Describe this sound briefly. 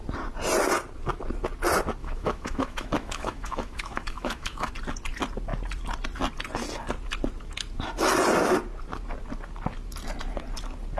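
Close-miked eating sounds from spicy river-snail rice noodles (luosifen) with chicken head: steady wet chewing and mouth clicks, broken by several loud slurps of noodles.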